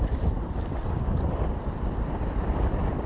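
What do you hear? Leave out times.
Strong wind buffeting the camera microphone, over water rushing and splashing along the hull of a small sailboat heeled and moving fast.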